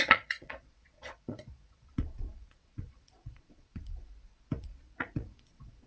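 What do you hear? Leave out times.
Bread dough being pressed flat by hand and rolled out with a small rolling pin on a silicone baking mat: irregular soft taps and thuds.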